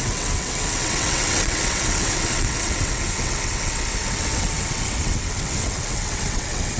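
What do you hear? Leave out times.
Motorcycle engine running steadily at a cruise of about 60–70 km/h, with wind rushing over the microphone.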